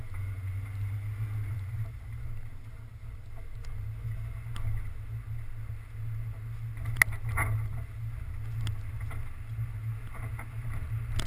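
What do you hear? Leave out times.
Low, steady rumble of a 4x4 driving slowly along a rough dirt trail, picked up by a GoPro mounted on the vehicle.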